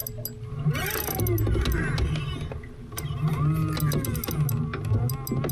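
Fishing reel being cranked, its drag clicking irregularly, while a hooked bass stays buried in cover, over a low steady hum.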